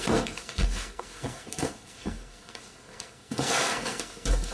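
Cardboard shipping box being handled on a table: a sharp knock about a quarter second in, a few lighter knocks and taps, a brief rustling scrape about three and a half seconds in, and more thumps near the end.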